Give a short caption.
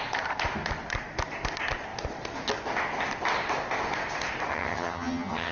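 Irregular taps and knocks, footsteps on the stage, over a murmur of voices.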